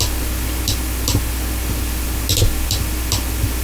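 Computer mouse clicking about seven times at an irregular pace, with a quick pair about halfway through, over a steady low electrical hum.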